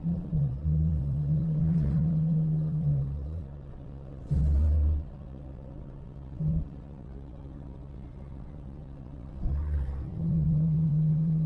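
1950 Simca 8's 1200 cc four-cylinder engine heard from inside the cabin while driving, its note rising and easing with the throttle. There is a loud thump about four seconds in and a shorter one a couple of seconds later. The engine quietens for a few seconds, then pulls strongly again near the end.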